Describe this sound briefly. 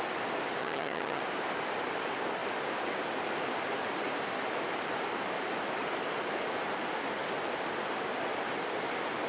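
Waterfall pouring down a rock cliff: a steady, even rush of falling water.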